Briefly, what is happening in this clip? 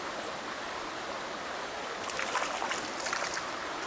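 Steady rush of flowing river water.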